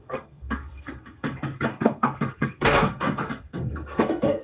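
A utensil beating cake batter in a plastic mixing bowl, a fast run of taps and scrapes starting about a second in, with one louder scrape about three seconds in.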